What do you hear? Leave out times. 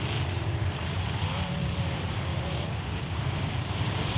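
Several demolition derby cars' engines revving up and down over one another, with tires spinning and skidding and occasional hits.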